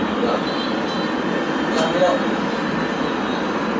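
Steady outdoor background noise like a distant city hum, with a single sharp click about two seconds in and a brief snatch of a voice just after.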